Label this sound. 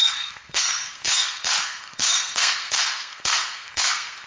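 pistol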